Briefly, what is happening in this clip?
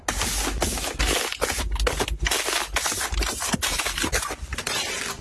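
Plastic-wrapped packs of wet wipes and disposable face towels crinkling and rustling as they are handled and stacked, with a run of sharp crackles and light taps.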